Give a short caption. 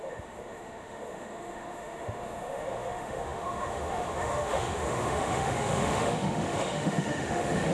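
South Western Railway electric multiple unit passing by.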